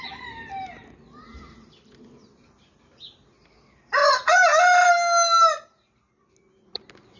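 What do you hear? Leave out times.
Orpington and Marans roosters crowing in turn.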